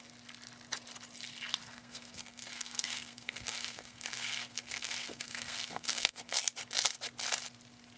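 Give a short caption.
Sprinkle-covered slime being squeezed and kneaded by hand, crackling and crinkling with dense little pops.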